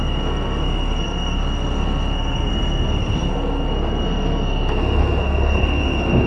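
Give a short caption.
Heavy diesel equipment running steadily: a constant engine noise with a steady high-pitched whine over it.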